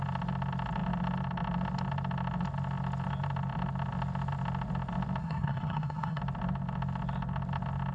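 Sea-Doo personal watercraft (jet ski) running at a steady cruising speed, its engine a constant drone.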